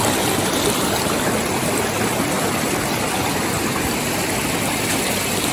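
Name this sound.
stream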